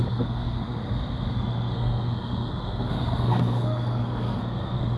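Steady low background hum with a steady high-pitched tone above it, and one sharp knock just after the start.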